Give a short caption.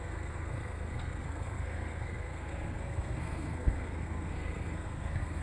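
ŁKA Newag Impuls 2 electric multiple unit pulling away and coming up the line.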